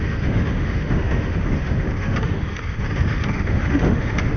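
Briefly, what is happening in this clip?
Mountain bike rolling over a leaf-covered dirt trail: a steady rumble of knobbly tyres on leaf litter and rough ground, with wind buffeting the bike-mounted microphone and occasional knocks and rattles from the bike.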